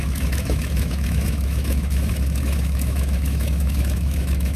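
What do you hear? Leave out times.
The twin Wright R-2600 Twin Cyclone radial engines of a North American PBJ-1J (B-25J) Mitchell running steadily at low taxi power as the bomber rolls past and away.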